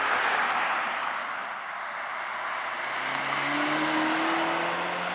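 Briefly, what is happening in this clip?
2012 Volkswagen GTI's turbocharged 2.0-litre four-cylinder accelerating through its six-speed DSG gearbox.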